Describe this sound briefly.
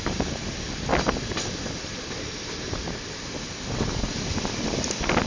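Passenger coach wheels clicking and clattering over rail joints and switches as the train pulls away, louder and faster as it gathers speed.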